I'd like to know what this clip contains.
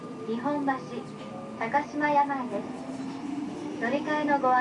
Announcement train accelerating Tokyo japan next station Nihombashi edlarez vsnr
PA Announcement, train accelerating sound recorded inside the wagon, departing Train next station Nihombashi Tokyo japan edlarez vsnr.
announcement, depart, departing-train, japan, next-station, nijonbashi, pa, station, Subway, tokyo, train